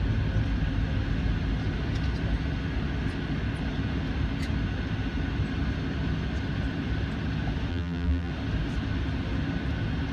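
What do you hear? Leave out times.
Steady cabin noise of a Boeing jet airliner taxiing on the ground: the engines run at an even, low power with a deep rumble and a steady higher hum, and there are a few faint ticks.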